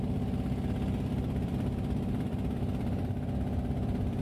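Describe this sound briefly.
Wooden boat's engine running steadily while the boat is underway, a constant drone with an even pitch.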